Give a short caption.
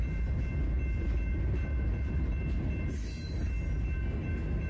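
CN freight train rolling past: a loud, steady rumble of wheels on rail, with a steady high ringing over it.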